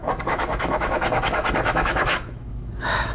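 A scratch-off lottery ticket's coating being scratched off in rapid, repeated strokes. The scratching stops a little under two and a half seconds in.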